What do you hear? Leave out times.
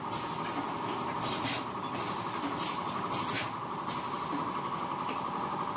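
Pneumatic pouch packing machine running: a steady hum, broken by short, sharp bursts of air as the air cylinder drives the sealing jaws.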